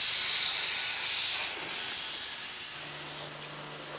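Steam hissing from a steam locomotive, strongest at first and slowly fading. The hiss stops abruptly about three and a half seconds in, leaving a low steady hum.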